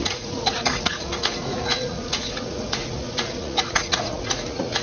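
Two steel spatulas clicking and scraping on a teppanyaki griddle as sliced garlic is tossed and stirred in the oil, in irregular sharp taps about three a second over a steady sizzle.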